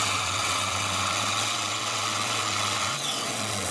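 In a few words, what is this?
tractor engine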